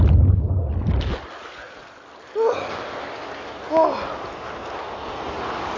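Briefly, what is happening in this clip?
Rushing, splashing water as a rider shoots out of a water slide into the splash pool.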